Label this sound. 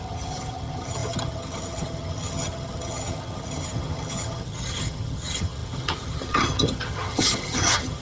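pottery knife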